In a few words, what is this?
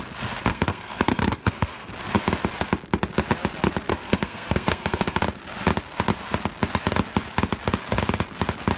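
fireworks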